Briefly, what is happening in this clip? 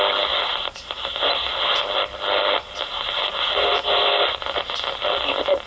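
Shortwave AM receiver being tuned upward near 10 MHz: hiss and static through its speaker, with brief snatches of stations as the dial passes them and short dropouts in between.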